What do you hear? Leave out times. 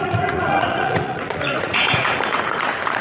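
Basketballs bouncing on a gym floor in a large echoing hall during a practice drill, with voices calling out over them.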